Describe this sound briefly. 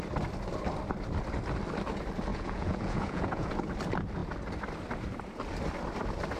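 Mountain-bike disc brakes squealing on a wet ride.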